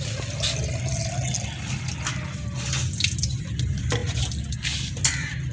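Water running from the tap of a plastic water drum into a plastic bottle, splashing and gurgling, with a faint note that rises slightly as the bottle fills.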